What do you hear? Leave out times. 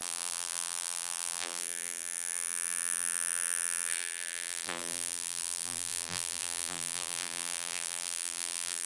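Electroimpact E6000 automated fastening machine running its lockbolt installation and collar-swaging cycle. A steady air hiss runs throughout.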